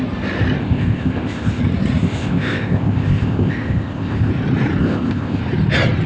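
Riding noise picked up by a camera on a moving mountain bike: a steady low rumble of wind on the microphone and tyres on the pavement, with one brief sharp rattle about two-thirds of the way through.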